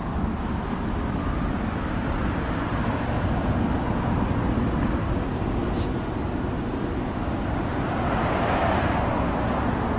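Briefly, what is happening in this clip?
Outdoor road-traffic noise, with several vehicles swelling past and fading away.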